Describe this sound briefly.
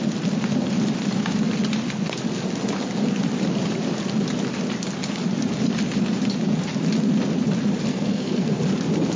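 Light rain falling, with separate drops ticking, under a low rumble of distant thunder that swells and fades several times.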